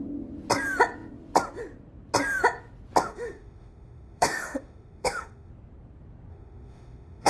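A person coughing: a string of short, sharp coughs, some paired, with a tighter burst of three near the end.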